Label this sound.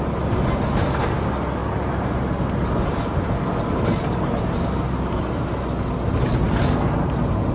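car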